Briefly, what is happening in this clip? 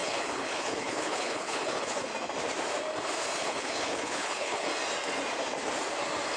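Freight train of enclosed auto-rack cars rolling past close by: a steady loud rumble and rush of steel wheels on rail.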